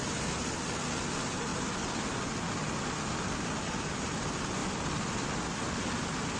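Tractor engine running while driving along a road, under a steady loud rush of wind on the microphone.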